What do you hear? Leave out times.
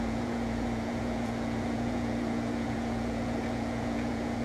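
Kitchen range hood fan running with a steady, even hum.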